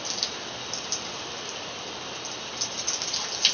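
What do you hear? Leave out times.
Steady hiss of a running shower.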